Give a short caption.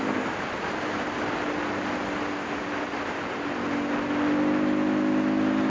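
Supermoto motorcycle engine running steadily under way, with wind rushing over the microphone.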